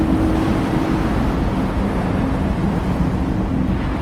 上楓港, 縱貫公路 Fangshan Township - Early morning at the seaside
On the coast, Sound of the waves, Traffic sound, Early morning at the seaside
Zoom H2n MS+XY